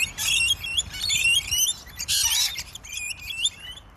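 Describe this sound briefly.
A flock of rainbow lorikeets screeching and chattering in short, shrill bursts as they feed, the calls coming in busy clusters with a couple of brief lulls.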